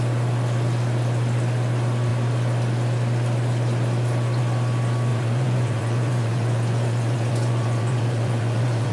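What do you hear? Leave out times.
Aquarium water heard with the microphone underwater: a steady low hum under an even wash of water noise, with a few faint clicks.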